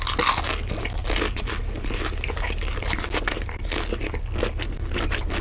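Close-miked crunching and chewing as crispy fried rolls are bitten and eaten, a dense run of sharp crisp crunches.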